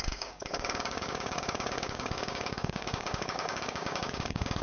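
Pneumatic air chisel hammering rapidly on sheet steel, driving into the seam between the rocker panel and the body to split the drilled-out spot welds apart.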